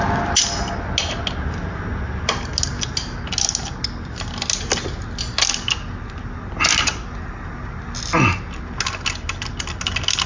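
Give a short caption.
A hex-bit hand tool turning a small steel socket-head cap screw into a motorcycle frame slider bracket: scattered metallic clicks and ticks.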